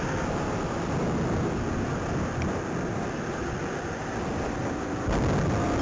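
Wind rushing over the microphone of a mountain bike coasting fast downhill on asphalt, mixed with tyre rumble; it gets louder for about a second from around five seconds in.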